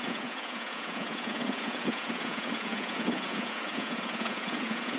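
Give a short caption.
Robinson R22 helicopter in flight, heard from inside the cockpit: the steady drone of its four-cylinder Lycoming piston engine and main rotor.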